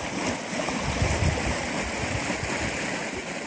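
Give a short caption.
A half-frozen creek's water running through open channels between shelves of ice and snow, a steady rush.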